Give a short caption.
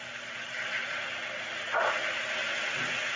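Batter frying in hot oil in a honeycomb-celled pan, a steady sizzling hiss.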